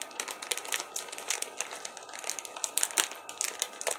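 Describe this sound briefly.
Plastic candy packaging crinkling and crackling as it is handled and opened by hand, an uneven run of rustles and crackles.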